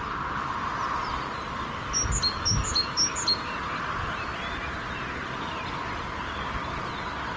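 A bird giving a quick run of about five high, paired chirps about two seconds in, over steady faint outdoor background hiss.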